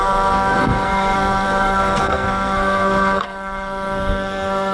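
3018 desktop CNC router with a 500 W spindle running a small bit through wood, a steady whine of several tones over machining noise. There are two short clicks, and about three and a half seconds in it suddenly drops quieter while the whine carries on.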